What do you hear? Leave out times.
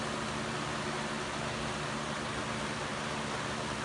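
Lakewood Model 223 box fan from the 1980s running steadily on high speed: an even rush of air over a low, steady motor hum.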